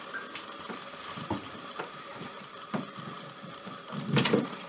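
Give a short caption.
A few light knocks and clicks at uneven intervals.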